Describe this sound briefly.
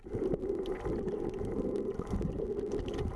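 Underwater water noise: a steady low rumble with gurgling and scattered small clicks as the camera moves through the water.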